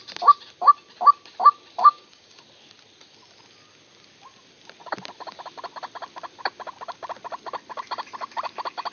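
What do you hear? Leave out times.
White-breasted waterhen calling.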